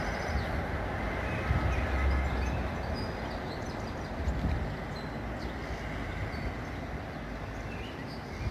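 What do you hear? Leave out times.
Distant rumble of a railway locomotive moving on the track, with a few low thuds.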